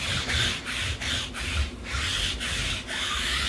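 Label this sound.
trading cards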